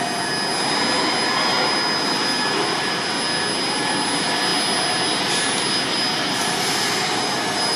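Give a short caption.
Steady machine noise of an automated warehouse floor where robot arms and AGVs are at work: an even rushing hum with faint, thin high whines on top and no distinct knocks.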